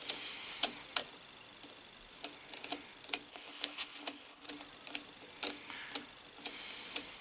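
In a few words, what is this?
screwdriver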